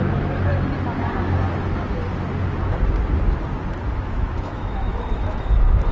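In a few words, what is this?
wind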